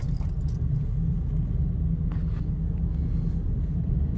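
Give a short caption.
Inside a moving car: a steady low rumble of tyres and engine.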